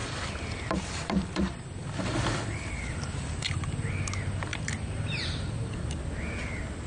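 An egg tapped sharply three times in quick succession against the rim of a plastic bucket to crack it. Smaller clicks and crackles follow as the shell is broken open and pulled apart over the flour.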